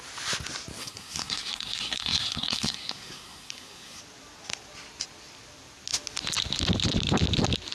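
Rustling and sharp clicks in two short bursts, about one and a half seconds in and again about six and a half seconds in, with quiet room tone between.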